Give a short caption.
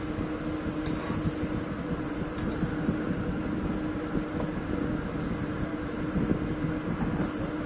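A steady mechanical hum with a low rumble from the kitchen, with a few light clicks as a plastic spatula turns rice vermicelli and vegetables in a wok.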